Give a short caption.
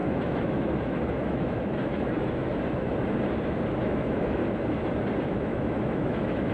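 Norfolk Southern intermodal freight train's cars rolling across a steel truss railroad bridge: a steady, loud noise of wheels on rails.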